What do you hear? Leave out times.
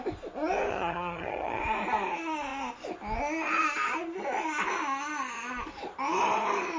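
Toddler crying in long wavering wails, one after another with only brief breaks for breath.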